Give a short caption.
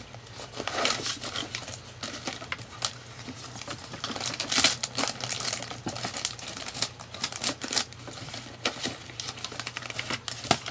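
Paper rustling and crinkling irregularly by hand, with sharper crackles now and then, as scraps of paper are sorted through.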